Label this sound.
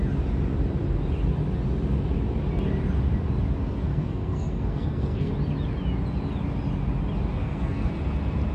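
traffic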